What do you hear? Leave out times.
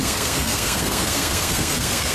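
Heavy downpour of rain falling steadily.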